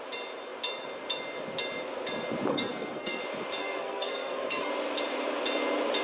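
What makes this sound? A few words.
level crossing bell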